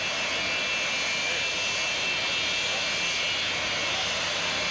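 Engines of a large four-engine turbofan cargo jet running as it taxis, a steady rushing noise with a thin high whine.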